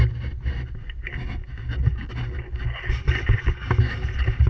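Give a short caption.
Skis sliding over groomed snow on a downhill run.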